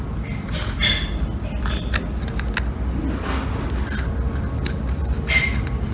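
Stiff plastic bottle petals clicking and crinkling as they are handled and pressed into place on a plastic flower: a few short, scratchy sounds.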